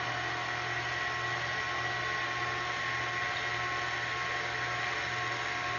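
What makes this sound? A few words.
stand mixer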